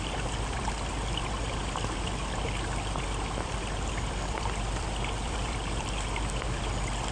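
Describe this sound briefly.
Shallow woodland brook flowing over stones and leaf litter: a steady, continuous trickle and babble of running water, with a few brief sharp ticks scattered through.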